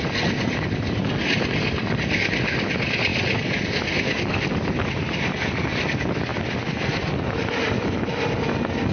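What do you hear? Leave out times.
Passenger train in motion: a steady rumble of wheels on the rails.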